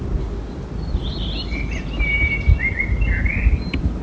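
A songbird singing one faint, warbling phrase of about two and a half seconds, over a low outdoor rumble.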